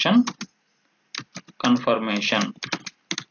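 Typing on a computer keyboard: a run of separate key clicks between spoken words, with a last cluster of keystrokes near the end.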